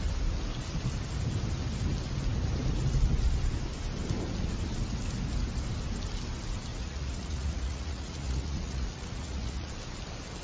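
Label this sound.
thunderstorm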